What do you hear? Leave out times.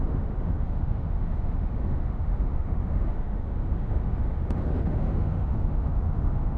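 Husqvarna Norden 901's parallel-twin engine running steadily under way, mixed with heavy wind rush on the microphone.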